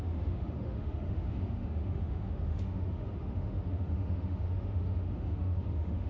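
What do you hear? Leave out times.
Steady low rumble of a minivan driving at highway speed: road and engine noise heard from inside the vehicle.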